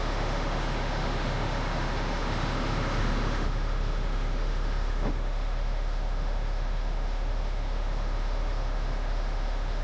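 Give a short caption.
Caterpillar 3126 inline-six diesel engine of a Sterling L8500 truck idling steadily.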